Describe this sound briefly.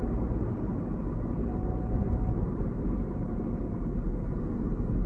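Car driving along a road: steady low rumble of engine and tyre noise.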